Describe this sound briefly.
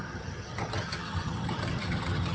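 00 gauge model trains running on the layout's track: a low steady hum with rapid, irregular clicking as the wheels run over rail joints and pointwork.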